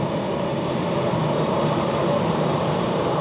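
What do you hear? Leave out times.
Jet engines of a taxiing Gulfstream G650 running at low taxi power, a steady rushing hum with a faint whine.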